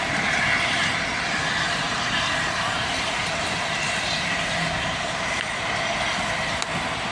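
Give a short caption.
Steam-hauled passenger train moving slowly past, coaches first, giving a steady hiss with no audible exhaust beat.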